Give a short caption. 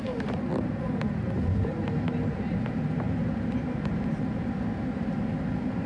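Steady low rumble of engine and airflow noise inside the cabin of an Airbus jet airliner descending on approach with its flaps extended.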